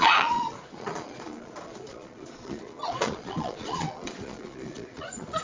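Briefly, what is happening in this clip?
Flat-coated retriever puppies whining, with longer wavering cries in the first part.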